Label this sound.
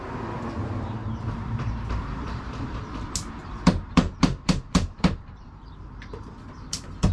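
hammer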